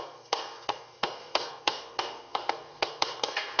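Chalk writing on a chalkboard: a quick, irregular series of sharp taps, about three or four a second, each fading out quickly, as a word is written stroke by stroke.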